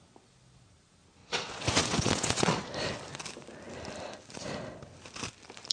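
Rustling and crinkling handling noise that starts suddenly a little under one and a half seconds in and goes on in irregular bursts.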